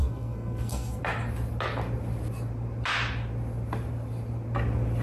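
Wooden parts of an acacia step stool knocking and clicking together as the legs and rails are handled and fitted, a few separate knocks with the loudest about three seconds in, over a steady low hum.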